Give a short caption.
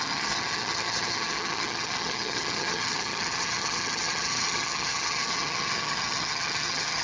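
2004 Carlton SP4012 stump grinder running at steady speed while its cutter wheel grinds into a stump. The grinding noise steps up and down a few times as the wheel works.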